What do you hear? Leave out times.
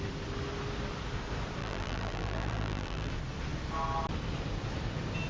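Steady rumble of slow, heavy road traffic.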